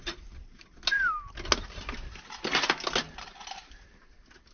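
A loose piece of metal aircraft wreckage falling and clattering: a cluster of metallic knocks and rattles about two and a half to three seconds in, among scattered clicks and scrapes. There is also one short falling squeal about a second in.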